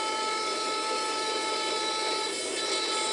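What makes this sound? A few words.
bandsaw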